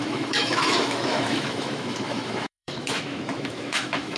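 A pot of chicken boiling over a wood fire, giving a steady bubbling hiss, with a few short sharp clicks; the sound cuts out for a moment about two and a half seconds in.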